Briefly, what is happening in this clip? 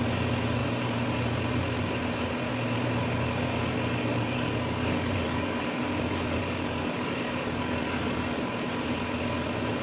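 Milling machine running.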